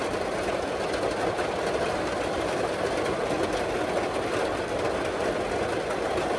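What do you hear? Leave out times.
Heavy rain pouring down in a steady rush.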